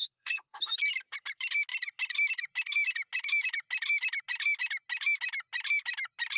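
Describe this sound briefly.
Grey francolin (teetar) calling.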